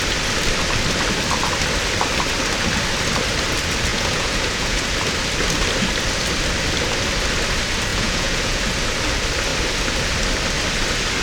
Berlin Bürknerstr., backyard window - Hinterhof / backyard ambience, summer rain
18:40 Berlin Bürknerstr., backyard window - Hinterhof / backyard ambience
Berlin, Germany, August 2022